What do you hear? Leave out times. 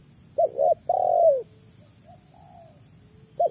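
Spotted dove cooing.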